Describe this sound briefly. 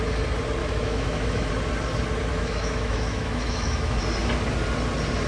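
Kubota DC-70 combine harvester's diesel engine running steadily as the machine crawls on its tracks down a bank onto a boat.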